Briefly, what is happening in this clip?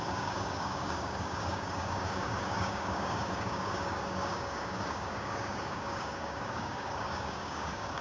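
Freight cars, a tank car and covered hoppers, rolling past close by: the steady rumble and hiss of steel wheels running on the rail.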